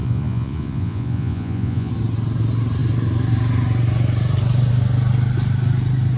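A motor vehicle engine running steadily. It grows louder through the middle and eases off toward the end, as when a vehicle passes by.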